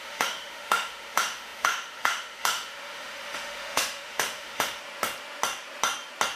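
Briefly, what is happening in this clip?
Ball-peen hammer striking a red-hot 3/8-inch round steel bar on an anvil while forging a square nail.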